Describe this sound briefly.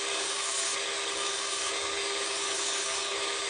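Wood lathe running with a steady motor hum, while a tool is held against the spinning wooden box.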